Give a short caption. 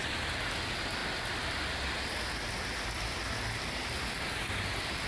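Heavy rain falling on a road with a steady hiss, as cars drive past through the wet.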